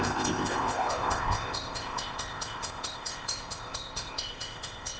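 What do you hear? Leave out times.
Level-crossing warning bells ringing rapidly and evenly as the signal lights flash and the gate arms come down, over a low rumble of road traffic.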